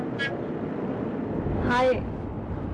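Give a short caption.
Steady engine and road noise of a moving bus, heard inside the cabin under the voices.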